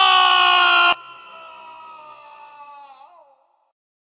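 A loud crying wail, its pitch sagging slightly, that cuts off sharply about a second in. A quieter, lower trailing wail follows, wavering near the end and fading out by about three and a half seconds.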